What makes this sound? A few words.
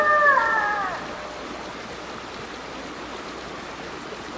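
wolf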